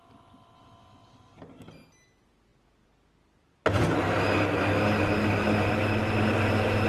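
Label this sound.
blender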